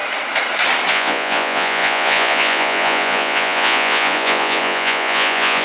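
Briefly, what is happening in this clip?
PESA Elf electric multiple unit passing close by: a steady rush of wheel and running noise with repeated clickety-clack of the wheels over rail joints.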